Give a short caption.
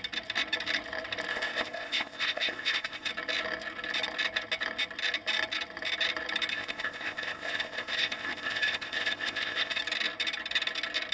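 Tetras microlight's engine humming steadily at idle.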